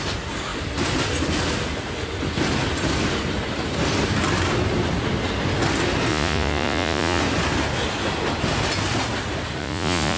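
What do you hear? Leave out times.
Freight cars rolling past close by.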